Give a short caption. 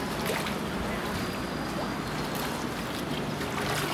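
Pool water sloshing and splashing as several elephant seals swim and dive together, over a steady rush of water, with a few sharper splashes.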